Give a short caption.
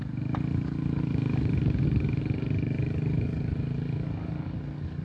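A motor vehicle's engine running close by.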